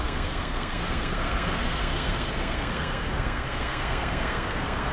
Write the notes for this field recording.
Environmental sounds, Motorcycle sound, Traffic Sound, Binaural recordings, Zoom H4n+ Soundman OKM II